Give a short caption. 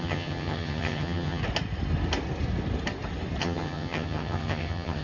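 Diesel-hauled train running on the line: a heavy low engine rumble under repeated sharp clicks of the wheels over rail joints.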